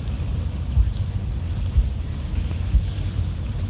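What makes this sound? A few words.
grill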